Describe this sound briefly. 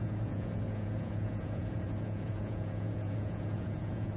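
Kitfox light airplane's piston engine and propeller in cruise, a steady drone heard from inside the cabin.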